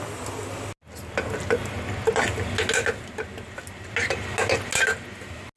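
Metal spoon stirring cooked curry in an aluminium pressure cooker, clinking and scraping against the pot in two runs of quick knocks.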